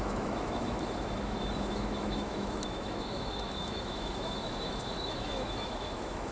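Steady, even background noise of a street or busy public place, with no single clear source; a faint high tone runs through most of it and a single click comes about three seconds in.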